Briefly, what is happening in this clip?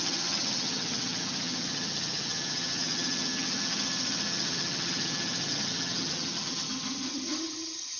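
Belt-driven piston air compressor running steadily.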